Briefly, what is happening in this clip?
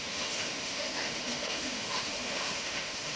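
A spatula stirring and scraping chunks of mutton frying in a little oil in a metal kadai: a soft sizzle under repeated scrapes and taps against the pan.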